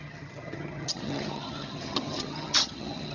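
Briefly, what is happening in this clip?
Masking tape being pulled off the roll and pressed onto a car's body panel, with plastic masking sheet rustling: a few short, sharp rips and crackles.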